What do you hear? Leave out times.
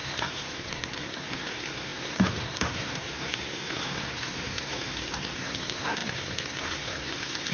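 Spaghetti cooking in a frying pan of pasta water, butter and grated pecorino, a steady sizzle as metal tongs stir the cheese in to make the cream sauce, with a few light clicks of the tongs against the pan.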